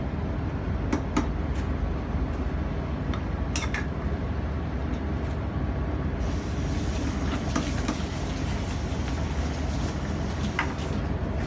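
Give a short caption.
Metal spoon and spatula clinking and scraping against a steel cooking pot of stew while it is stirred, with scattered sharp clanks.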